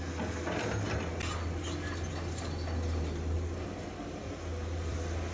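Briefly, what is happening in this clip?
Heavy diesel construction machinery running steadily under load, a deep engine drone.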